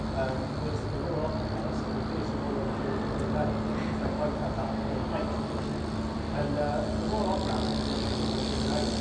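Brompton T-Line's rear freewheel hub ticking as the bike rolls along on paving stones. The ratchet is loud, sounding like a road bike's.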